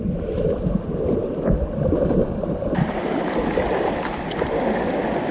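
Seawater sloshing and splashing around legs as a person wades through shallow water among rocks.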